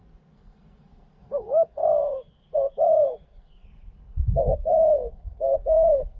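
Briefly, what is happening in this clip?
Spotted dove cooing.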